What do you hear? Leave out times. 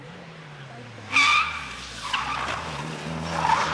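Historic rally cars taking a tight junction one after another, engines revving hard and falling away with each gear change and lift as the cars brake, slide round and accelerate off. Tyres scrabble and skid on the dusty tarmac.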